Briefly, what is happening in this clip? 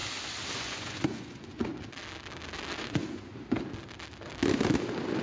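Fireworks display: about eight sharp bangs of bursting shells at irregular intervals over a steady hiss.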